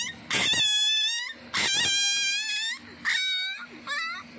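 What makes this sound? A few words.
puppy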